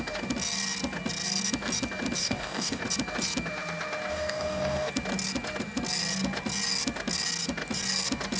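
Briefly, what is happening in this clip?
Printer running.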